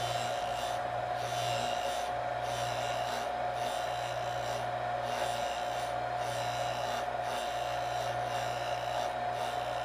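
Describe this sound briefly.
Lyle drill grinder's motor running with a steady hum.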